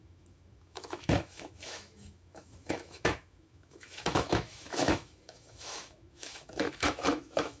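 A VHS tape and its plastic case being handled: a string of short clicks, taps and rustles.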